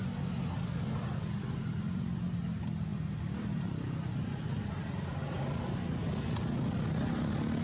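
A steady engine drone with a low hum that wavers in pitch and rises slightly near the end.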